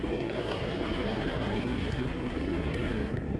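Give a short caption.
Wind from a paraglider's forward flight buffeting the microphone of a pole-mounted action camera: a loud, steady rumbling rush that briefly drops a couple of times.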